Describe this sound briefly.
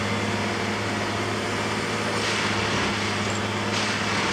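Colas Rail track tamping machine at work.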